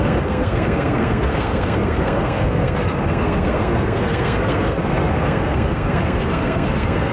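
Steady, loud rush of wind buffeting the microphone of a camera slung under a radio-controlled A-10 model jet in flight, with the model's engine noise buried in it.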